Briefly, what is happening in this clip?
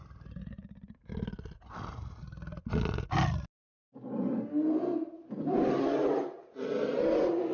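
Animal calls in three runs.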